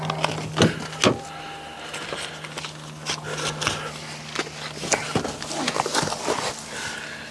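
2023 Toyota Prius driver's door clicking open, two sharp clicks about a second in, followed by faint rustling and knocks as a person climbs into the driver's seat. A faint steady low hum runs underneath.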